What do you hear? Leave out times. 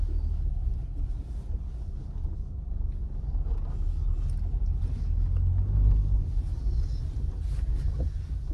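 In-cabin road noise of a first-generation Ford Figo driving slowly over a rough dirt road: a steady low rumble from the tyres and suspension, with scattered light knocks and rattles over the bumps. The engine itself is very quiet.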